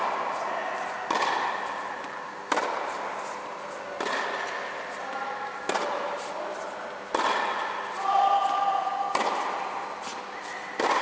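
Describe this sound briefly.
Tennis balls struck by rackets in a steady rally.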